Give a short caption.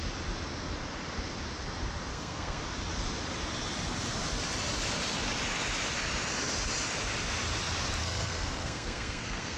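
Rainy city street ambience: a steady hiss of rain and vehicle tyres on wet roads.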